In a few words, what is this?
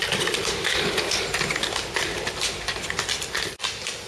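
ski poles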